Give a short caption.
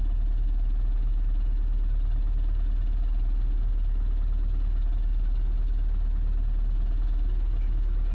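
Small wooden fishing boat's inboard engine running steadily at low revs, a loud low drone.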